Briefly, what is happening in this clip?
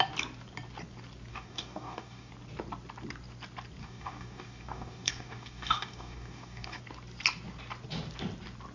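Soft chewing and mouth sounds of someone eating beef and rice, with scattered small clicks of a wooden spoon against a ceramic bowl, over a faint steady low hum.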